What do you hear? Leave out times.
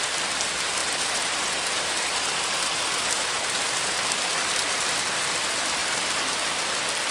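Steady rain falling, a dense hiss of drops that grows slowly louder.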